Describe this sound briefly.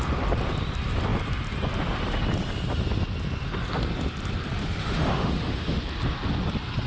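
Steady wind rumble on the microphone and a running motorcycle engine while riding through city traffic.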